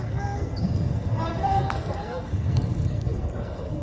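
People's voices calling out in a large echoing gym, over repeated dull low thumps, with one sharp click about halfway through.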